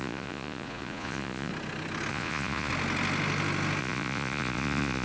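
Ford 555C backhoe's Ford industrial diesel engine running while it pushes back snowbanks. It picks up revs and gets louder in two steps, about halfway through and again near the end.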